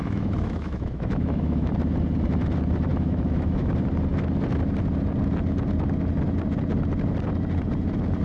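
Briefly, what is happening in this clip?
Motorcycle engine running steadily under way, heard from the bike itself.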